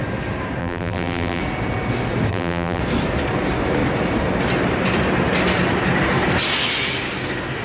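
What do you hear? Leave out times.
Diesel-electric locomotive passing close by at low speed, its engine running and its wheels rolling over the rails.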